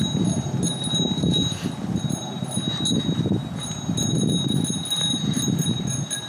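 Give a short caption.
Wind buffeting the microphone in uneven gusts, with a faint, high, bell-like metallic ringing that comes and goes over it and a couple of small clicks.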